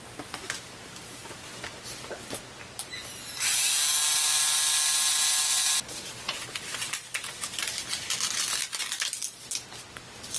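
A 3Doodler 3D pen's small drive motor spins up about three and a half seconds in and whirs steadily for roughly two and a half seconds as it pushes plastic filament through the hot nozzle, then cuts off sharply. Scattered light clicks and taps follow.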